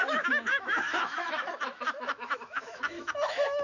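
Several people laughing and chuckling together, their voices overlapping.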